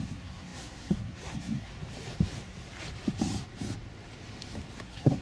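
Scattered low thumps and knocks with short bouts of rustling as a car's rear seat bottom cushion is pulled up and handled; the loudest thump comes near the end.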